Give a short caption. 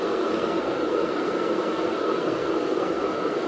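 T-fal Justine+ 1.2 L electric kettle heating water, a steady rushing noise.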